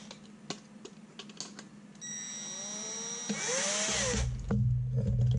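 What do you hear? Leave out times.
Cordless drill drilling into a metal bracket.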